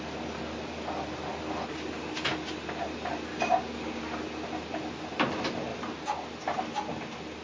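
Kitchen clatter: scattered clinks and knocks of dishes and utensils, one clink near the middle ringing briefly, over a steady low hum.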